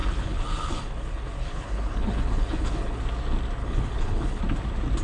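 A car driving along a rutted, snow-covered forest dirt track, heard from inside the cabin: a steady low rumble of engine and tyres.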